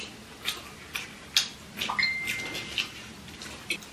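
Forks and cutlery clicking against ceramic bowls and plates during a meal: a scatter of light clinks, one of which rings on briefly about two seconds in.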